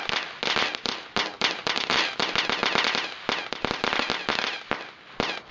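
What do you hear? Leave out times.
Epic Fireworks Crazy Crickets, a small ground firework, burning with its gold crackle effect: a dense, continuous run of sharp crackling pops that keeps going.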